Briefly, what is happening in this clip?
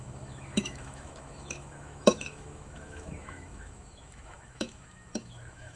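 A metal fork clinking against a ceramic plate of spaghetti, a few sharp separate clinks.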